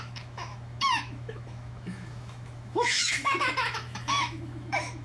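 A baby girl laughing in short bursts: a quick laugh about a second in, then a longer run of laughter about three seconds in that trails off near the end. A steady low hum runs underneath.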